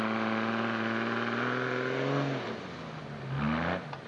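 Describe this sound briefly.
Off-road 4x4's engine revving hard.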